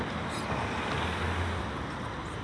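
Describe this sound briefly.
Steady city street traffic noise, with a car driving across the intersection.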